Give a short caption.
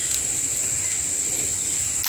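Shallow river water sloshing and splashing as hands work in it.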